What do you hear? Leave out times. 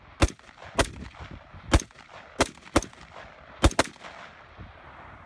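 Colt 6920 AR-15 rifle in 5.56 firing single semi-automatic shots, about thirty sharp cracks.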